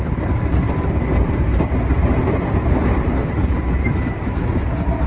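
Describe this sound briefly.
Meitetsu 2200 series electric train running along the track, heard from the driver's cab: a steady rumble of wheels on rail with rail-joint clickety-clack.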